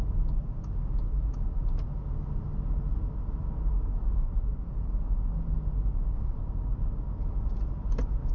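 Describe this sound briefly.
Toyota Fortuner 2.7-litre petrol SUV on the move: a steady low engine and road rumble.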